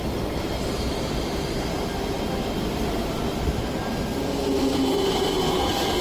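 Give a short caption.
Kawasaki–CSR Sifang C151B metro train pulling away.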